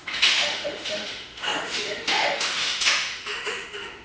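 A woman's voice speaking in short phrases, fading near the end.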